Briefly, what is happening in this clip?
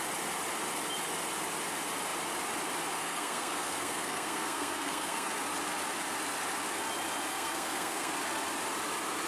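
Crown Sumo tracked combine harvester running steadily as it cuts and threshes rice, its engine and machinery making one even, continuous noise.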